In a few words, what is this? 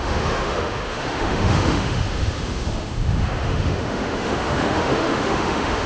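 ocean waves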